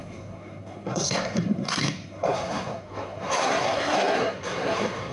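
Instant noodles being tipped out of a paper cup into a bowl, with dish clatter. There are three sharp knocks of cup against bowl about one to two seconds in, and a longer clatter about three and a half seconds in.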